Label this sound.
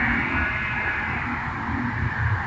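birds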